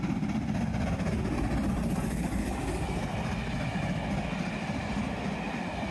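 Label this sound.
steam train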